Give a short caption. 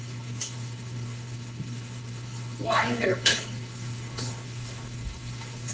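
Pasta being stirred in a frying pan on the stove, with several sharp clinks of the utensil against the pan and a faint sizzle.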